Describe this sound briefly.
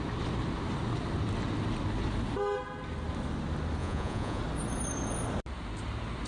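City-centre road traffic: diesel buses and cars passing and pulling away, engines rumbling steadily.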